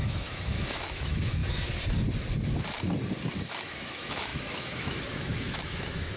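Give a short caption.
GWR Castle Class four-cylinder 4-6-0 steam locomotive working hard as it approaches with a train of coaches, its exhaust beats coming in a continuous rhythmic chuffing.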